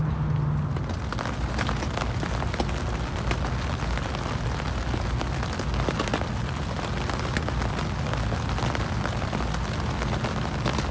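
Rain falling on a tent's fabric roof, heard from inside the tent: a steady hiss with many separate drops ticking irregularly, growing denser about a second in.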